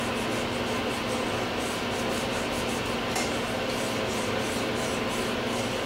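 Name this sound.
nail file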